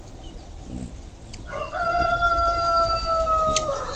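A rooster crowing once: one long call held for about two seconds, sinking slightly in pitch, starting about two seconds in and cut off at the end.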